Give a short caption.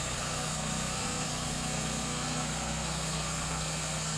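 The 13 HP Honda single-cylinder engine of a band sawmill, running steadily.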